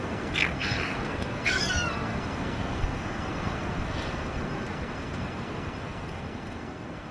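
Gulls calling: two short calls about half a second in, then a longer falling mewing call, over the steady noise of surf breaking on the beach. The whole fades down near the end.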